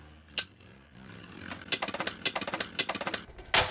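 Beyblade Burst tops spinning in a plastic stadium with a steady low whirr, then clashing again and again with sharp plastic clacks that come faster from about a second in. Near the end comes a loud crack as a top bursts apart.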